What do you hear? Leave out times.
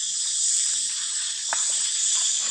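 Steady high-pitched insect chorus.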